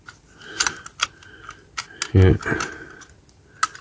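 Scattered light clicks and taps of a Corgi Toys die-cast Volkswagen van being handled and turned over in the fingers.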